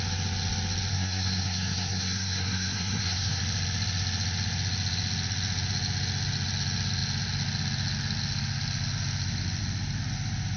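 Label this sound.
engine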